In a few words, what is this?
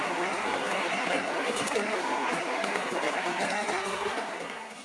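train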